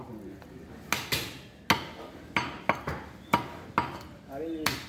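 Heavy butcher's knife chopping beef on a round wooden chopping block: a string of sharp, irregular knocks, roughly two a second.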